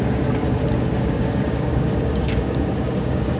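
Small engine running steadily with an even low hum, and a few faint ticks over it.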